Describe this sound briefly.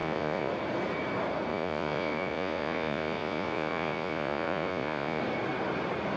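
Jet airliner engines at taxi power heard across an airfield: a steady rushing noise with a thin, steady high whine running through it.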